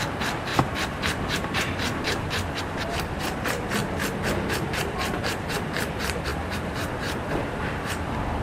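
Red onion being sliced by hand against a knife blade: a quick, even run of faint crisp cuts, about four a second, stopping near the end.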